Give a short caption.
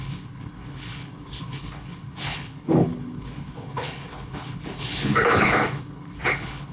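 Kitchen handling sounds: scattered light knocks and clicks of dishes and cupboards.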